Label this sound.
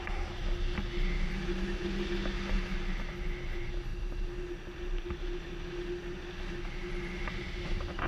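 wind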